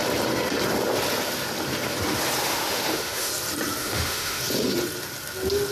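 Chicken pieces in gravy cooking in a pan with a steady low sizzle and bubble, and a slotted spoon stirring and knocking lightly against the pan a few times, twice near the end.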